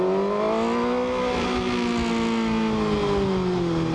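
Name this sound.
motorcycle engine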